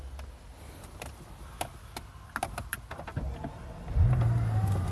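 Mercedes-Benz S600's twin-turbo V12 cold-starting: a few light clicks, then about four seconds in the engine catches with a brief loud flare and settles into a steady idle.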